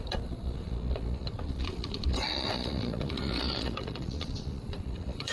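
Small hand clippers working on the thin wire of a suet-cage feeder: light clicks and scraping as the wire is handled, a rustling scrape about halfway through, and one sharp snip near the end as the wire is clipped.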